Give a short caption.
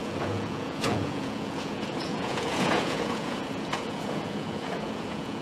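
A heavy machine's diesel engine running steadily during a house demolition.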